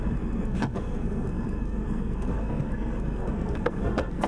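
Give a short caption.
Steady engine and road rumble heard from inside a moving vehicle's cabin.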